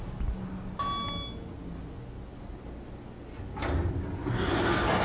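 KONE elevator hall chime dings once as the up-direction lantern lights. About three and a half seconds in, the traction passenger elevator's doors slide open with a rising rumble and hiss.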